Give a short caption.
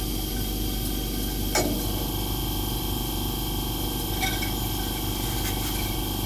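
Hot-meal vending machine's internal lift mechanism running as it fetches a boxed meal: motors whirring.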